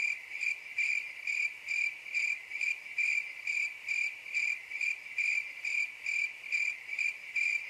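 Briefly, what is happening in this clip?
Cricket-like chirping.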